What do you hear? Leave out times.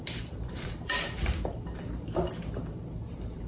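A serving utensil clinking against a large glass bowl as pasta salad is tossed, with soft stirring of the food between irregular sharp clinks.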